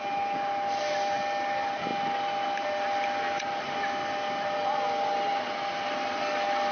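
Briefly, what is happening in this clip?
Railway level-crossing warning alarm sounding a steady two-note tone.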